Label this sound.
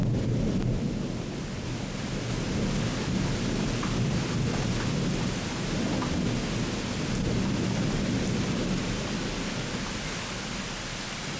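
thunder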